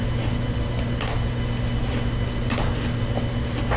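Computer mouse buttons clicking: two sharp clicks about a second and a half apart, then a fainter one, over a low steady electrical hum.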